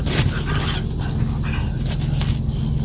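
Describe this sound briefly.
Two Siberian huskies, an adult and a puppy, play-wrestling on gravel: scattered scuffs and crunches of paws on the gravel and snaps of mouthing, with dog panting.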